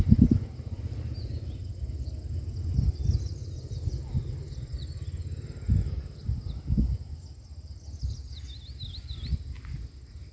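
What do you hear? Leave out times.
Rural outdoor ambience.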